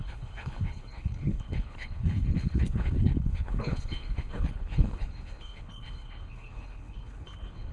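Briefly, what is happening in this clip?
A Cairn terrier panting rapidly and rhythmically.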